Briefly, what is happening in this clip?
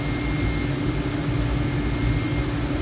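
Three-phase fine dust extractor running steadily with a constant hum, loud enough to drown out speech.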